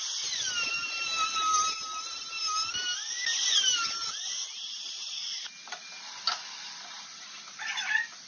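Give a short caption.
Compact trim router running at high speed, a high whine whose pitch sags as the bit bites into the pine board and climbs back as it frees.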